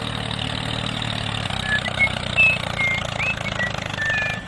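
Tractor engine running steadily at low revs, with a few short high chirps in the second half.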